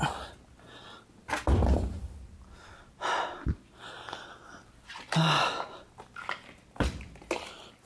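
Dumbbells set back down on a metal rack: two heavy thunks about two seconds apart. Lighter knocks, a click and rustling follow as a plastic water bottle and towel are picked up.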